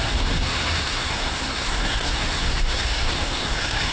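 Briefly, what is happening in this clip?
Coated balut duck eggs deep-frying in a steel wok of hot oil.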